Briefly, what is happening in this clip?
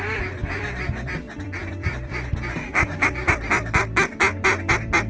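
Mallard quacking: loud quacks in uneven runs.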